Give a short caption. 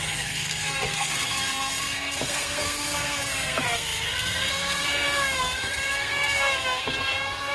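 A motor running.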